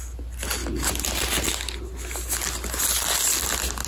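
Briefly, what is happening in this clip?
Packaging being handled and unwrapped.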